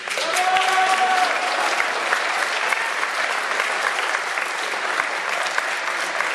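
Crowd applauding, starting suddenly and keeping up steadily, with one short held high-pitched call about half a second in.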